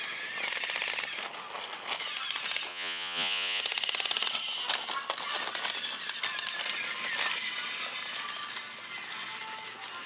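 Battery-powered TOMY Thomas toy train's motor and plastic gears buzzing with a rapid ratchety ticking in two short bursts, about half a second in and again around three and a half seconds in, amid scattered clicks of the plastic toy being handled.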